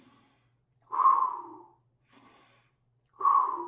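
A man breathing deeply close to a microphone: a faint breath, then a loud one about a second in, then another faint breath and a second loud one near the end.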